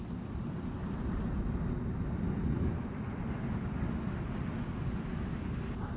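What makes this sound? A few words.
wind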